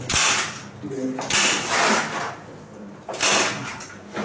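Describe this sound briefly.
Hook-and-loop (Velcro) tape of a mosquito net being pressed by hand onto the matching strip on a window frame.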